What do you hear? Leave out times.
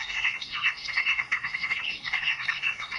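Small songbirds chirping continuously: a dense run of rapid, high repeated notes that goes on without a break.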